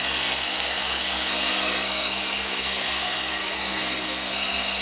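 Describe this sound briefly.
Rupes LHR21 random-orbital polisher running steadily, its foam pad buffing compound into car paint: a steady motor whine with a high hiss over it.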